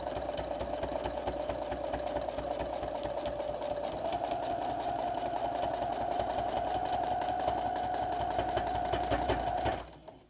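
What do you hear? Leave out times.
Domestic sewing machine running at speed for free-motion quilting, a steady motor whine over the rapid needle stitching.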